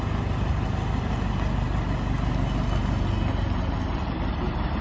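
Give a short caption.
Engine of a self-propelled boat lift running steadily as it drives with a boat hanging in its slings.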